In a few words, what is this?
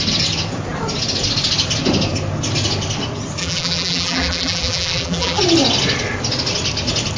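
whinny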